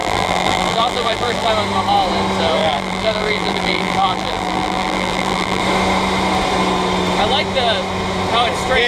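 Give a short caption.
Campagna T-Rex's BMW K1600 inline-six motorcycle engine running while the three-wheeler is driven. Its pitch swells up and eases down as the throttle changes.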